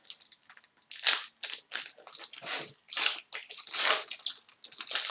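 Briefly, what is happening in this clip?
Foil wrapper of a hockey card pack crinkling and tearing as it is opened, with cards sliding and shuffling in the hands. The sound is a string of irregular short rustles and crackles.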